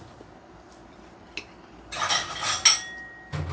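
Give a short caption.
Tableware clatter.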